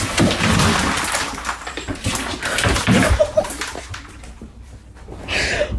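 Dog scuffling and rustling about, with a few short, high whimpers about three seconds in.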